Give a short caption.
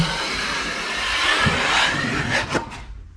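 Steel drywall taping trowel scraping along a taped wall joint, squeezing excess joint compound out from under the tape. There are several strokes.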